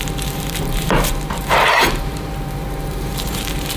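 A kitchen knife slicing through a rolled datemaki omelette on a wooden cutting board. A light click comes about a second in, then one short rasping cut that swells and stops at about two seconds.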